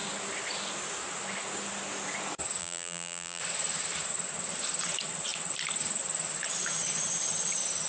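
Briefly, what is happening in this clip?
Steady high-pitched drone of insects such as crickets in woodland, under faint outdoor background noise.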